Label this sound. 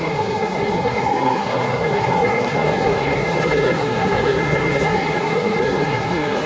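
freight train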